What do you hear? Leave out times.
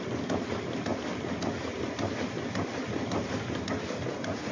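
Foil-stamping and embossing label printing press running: a steady, fast mechanical clatter.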